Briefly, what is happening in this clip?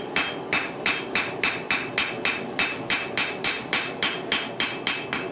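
Blacksmith's hand hammer striking the red-hot end of a 10 mm rod on an anvil, flattening and flaring it out into a spoon bowl.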